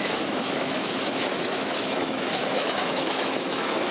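Tilt-A-Whirl ride running, heard from inside a spinning car: a steady rolling rumble and clatter of the ride's wheels and platform, with scattered clacks.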